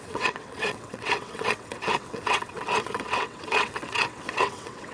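Tall wooden pepper mill being twisted by hand, grinding pepper in rhythmic crunching strokes, about two and a half a second, that stop near the end.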